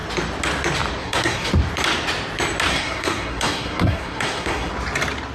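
A run of irregular sharp knocks and taps, with two heavier low thuds about two seconds apart.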